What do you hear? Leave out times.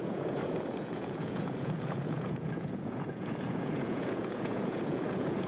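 Lava fountains of a fissure eruption: a loud, steady, low rushing roar with faint crackles over it.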